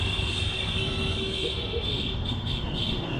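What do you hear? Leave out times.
Motorbikes running steadily: a dense engine and road noise with a steady high whine above it.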